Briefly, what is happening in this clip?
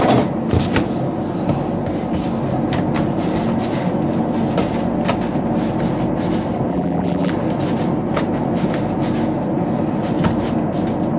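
Sushi-rolling handling sounds: gloved hands working rice rolls and a bamboo rolling mat on a plastic cutting board, with soft clicks and rustles over a steady kitchen hum.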